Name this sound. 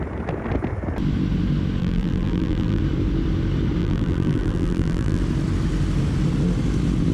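motorcycle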